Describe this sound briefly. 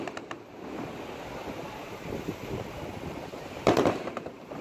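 Aerial fireworks shells bursting.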